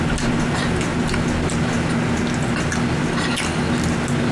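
Close-miked eating sounds: scattered wet mouth clicks and lip smacks of someone chewing a forkful of food, over a steady low hum.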